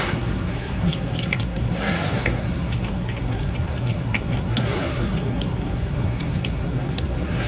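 Automatic transmission fluid dripping from the exposed filter and valve body of a Jeep 44RE transmission with the pan off: many small, irregular drips over a steady low hum.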